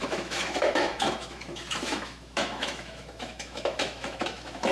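Cardboard trading-card boxes and foil packs being handled and set down on a tabletop: a run of irregular taps and knocks.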